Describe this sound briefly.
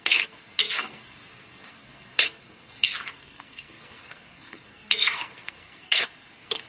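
Metal spatula scraping and stirring chopped pork in a wok, in short irregular strokes.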